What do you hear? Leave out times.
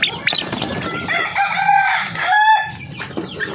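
A flock of chickens clucking and calling.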